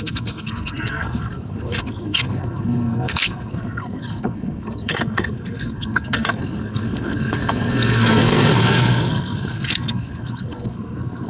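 Scattered sharp metal clinks of hand tools and parts on a scooter's CVT drive pulley as it is being fitted. About eight seconds in, a passing vehicle's noise swells and fades and is the loudest sound.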